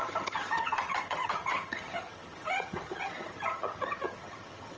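Three-week-old Russian Toy puppies squeaking and whimpering in short, high calls, with a run of sharp clicks about a second in.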